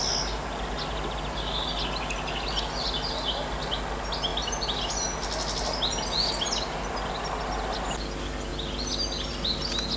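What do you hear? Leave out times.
Songbirds singing, with many short high chirps and calls over faint background noise.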